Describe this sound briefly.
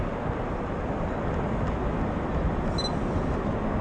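Steady low rushing noise, growing slowly louder: the sound of a JR East 200 series Shinkansen approaching the station before it comes into view.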